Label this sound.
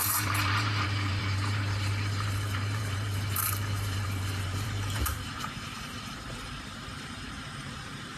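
espresso machine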